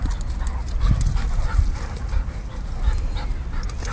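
Two dogs play-fighting, a Doberman and a black long-haired dog, wrestling: short dog vocalizations and breathing mixed with irregular scuffling and knocks.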